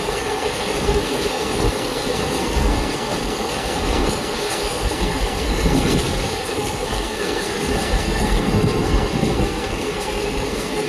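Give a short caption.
Indian Railways ICF passenger coach running at speed: a steady, loud rumble, with the wheels clattering irregularly over the rail joints.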